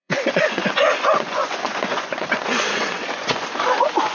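Wild turkeys calling in quick, short, bending notes over a steady patter of rain, with one sharp knock about three and a half seconds in. The calls come straight after an arrow has struck a tom, so they are plausibly alarm calls from the flock.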